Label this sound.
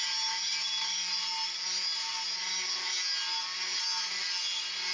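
angle grinder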